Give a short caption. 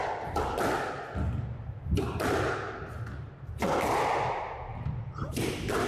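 Squash rally.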